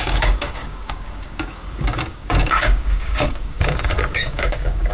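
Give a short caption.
Hand-cranked die-cutting machine rolling a plate sandwich with a steel die and cardstock through its rollers.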